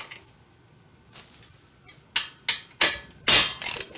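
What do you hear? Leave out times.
Short, irregular bursts of metallic clicking and clinking.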